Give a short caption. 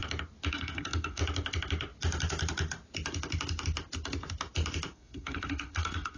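Fast typing on a Keychron K6 fitted with C3 Equalz Tangerine v2 67 g linear switches, a dense run of keystroke clacks. The first run, on the top two rows, is switches lubed with Krytox 105 and filmed.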